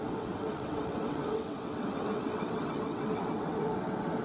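South Western Railway Class 450 Desiro electric multiple unit running alongside the platform as it pulls in, with a steady rumble and a steady electric hum. A short high hiss of air comes about one and a half seconds in.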